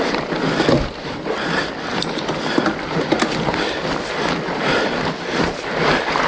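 Fat bike being ridden over a rough trail: a steady rush of tyres rolling, with the bike knocking and rattling over bumps, the heaviest thump about half a second in.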